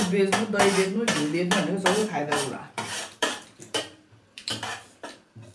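Metal spoons clinking and scraping against stainless steel plates as people eat rice, in quick repeated clicks that thin out and stop about five seconds in.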